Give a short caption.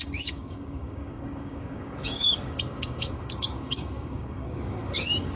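Female finch calling in short, quick chirps, grouped in clusters of two to five with pauses between, over a low background rumble; a female's call of the kind played to get males into breeding mood.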